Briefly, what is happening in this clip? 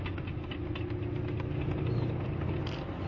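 A Soviet WWII-type tank running and moving, its engine's rumble rising and falling with the revs while the steel tracks clank and rattle.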